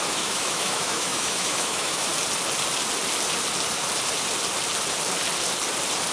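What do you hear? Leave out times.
Steady rainfall: an even hiss of many drops, with no thunder or other break.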